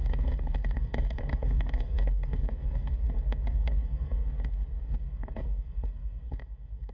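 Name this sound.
airliner landing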